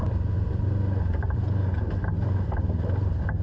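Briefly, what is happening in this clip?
Kawasaki KRX side-by-side's engine running steadily under way on a trail.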